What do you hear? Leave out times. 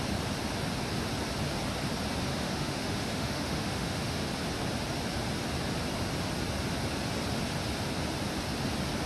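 Water pouring over a dam spillway and churning down onto the rocks below: a steady rushing.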